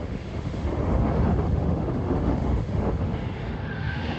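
Large aircraft engines running loud at the airfield, a rumble that swells in the middle, with a whine coming in near the end.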